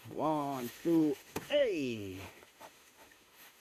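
A person's voice making three short vocal sounds that slide up and down in pitch, with a sharp click just before the third. After that there is only faint scattered rustling.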